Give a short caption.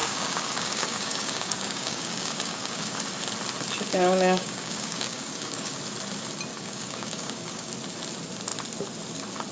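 Food sizzling on a hot flattop griddle.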